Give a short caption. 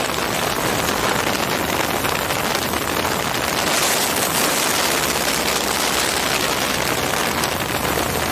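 Hirth F33 single-cylinder two-stroke engine and propeller running steadily in cruise flight, mixed with rushing wind in the open cockpit of a MiniMax ultralight.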